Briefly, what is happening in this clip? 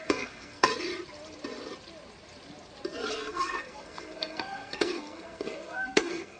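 Metal spoon stirring food frying in a steel pot, with a few sharp clinks of the spoon against the pot. Voices are faint in the background.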